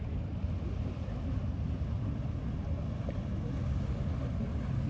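Wind buffeting the microphone outdoors: a steady low rumble with no clear pitch, holding an even level throughout.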